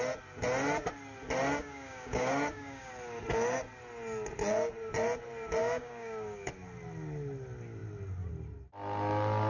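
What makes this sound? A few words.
rotary engine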